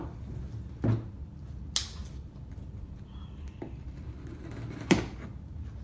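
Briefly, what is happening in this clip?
A cardboard box being handled and slit open with a folding pocketknife on a wooden table: scattered knocks and taps, with three sharp clicks spread through.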